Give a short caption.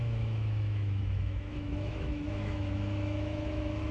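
Engine of an off-road 4x4 heard from inside the cabin while it drives along a rutted dirt track, with occasional hiss.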